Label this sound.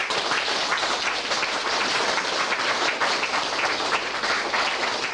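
audience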